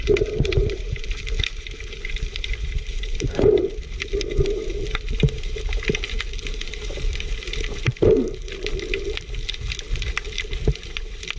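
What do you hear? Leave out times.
Muffled underwater noise picked up by a camera below the surface.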